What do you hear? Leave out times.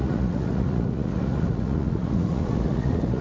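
Steady, heavy wind buffeting a camera microphone on a hang glider in flight, a dense low rumble that does not let up.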